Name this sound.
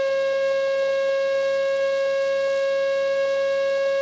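intercom whine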